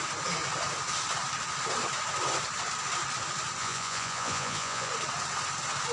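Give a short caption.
Steady background hiss with a faint steady high whine, and a few faint brief sounds scattered through it.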